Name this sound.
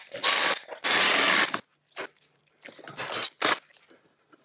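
plastic wrap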